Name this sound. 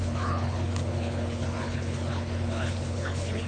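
engine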